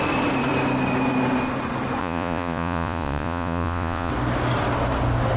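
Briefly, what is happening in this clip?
Busy city street traffic: a steady low hum of running engines.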